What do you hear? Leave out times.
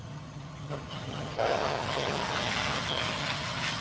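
Demolition crane's engine running with a steady low rumble.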